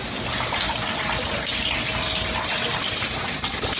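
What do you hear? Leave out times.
Rainwater leaking through a ceiling and splashing into a flooded room.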